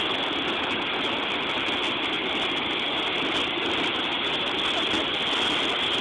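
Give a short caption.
Muddy floodwater rushing and churning in a swollen river: a loud, steady rush of water.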